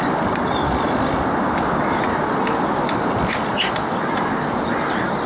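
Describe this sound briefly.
Outdoor ambience.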